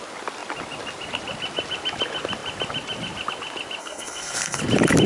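A small songbird singing a rapid, even trill on one high pitch for about five seconds. From about four and a half seconds in, louder splashing of the kayak paddle in the water joins it.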